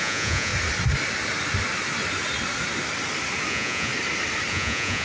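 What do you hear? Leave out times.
Floodwater rushing and churning over a dam's concrete overflow weir: a steady, even rush of white water.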